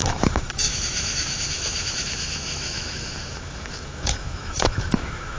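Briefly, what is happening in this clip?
Footsteps through woodland litter: crackling of dry leaves and twigs underfoot.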